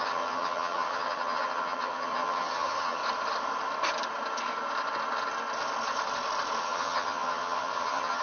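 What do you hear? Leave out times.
Sanding sponge rubbed by hand over a dark-stained wooden gunstock, a continuous scratchy rasp over a steady hum, with a few light knocks. The stock is being sanded back to remove light glue marks along the wire inlay.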